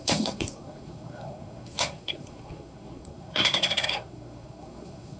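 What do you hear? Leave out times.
Aluminium can of Coca-Cola Zero Sugar being opened.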